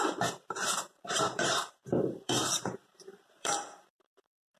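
A metal utensil scraping the inside of a stainless steel mixing bowl holding ground chicken nugget mixture: a run of about six short scrapes.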